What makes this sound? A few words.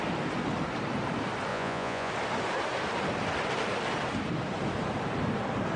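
ocean waves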